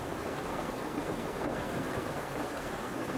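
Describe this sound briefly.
Steady heavy rain with low rolls of thunder swelling now and then.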